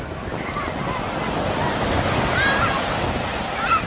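Ocean surf breaking and washing up on a sandy beach in a steady rush. High voices call out briefly around the middle and again near the end.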